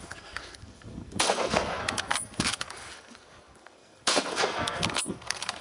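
Hunting rifle fired twice, about three seconds apart: each shot a sudden loud blast that hangs on for a second or more.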